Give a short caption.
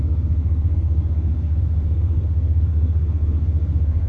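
Pickup truck engine running at a fast idle, heard from inside the cab as a steady low hum.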